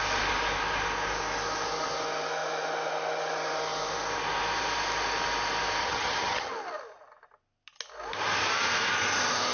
Sound effects > Objects / House appliances
Hairdryer Stereo
Close-recorded hairdryer operating at medium power. This is a demo from the full "Apartment Foley Sound Pack Vol. 1", which contains 60 core sounds and over 300 variations. Perfect for any project genre.